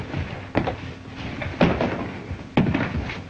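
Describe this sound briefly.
A fistfight in an old film soundtrack: a string of irregular thuds and slams as blows land and bodies hit the floor and furniture.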